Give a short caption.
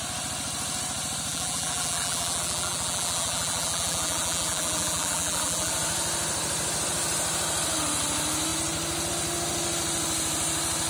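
Single-cylinder diesel engine of a walk-behind hand tractor brush mower running steadily while it cuts through undergrowth.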